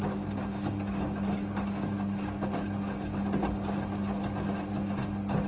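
Midea front-loading washing machine turning wet clothes during a rinse cycle: a steady motor hum with water sloshing and clothes splashing in the drum. It stops abruptly at the very end.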